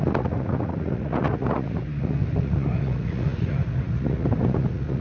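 Wind buffeting the microphone in irregular gusts, over the steady low drone of a roll-on/roll-off ferry's engines.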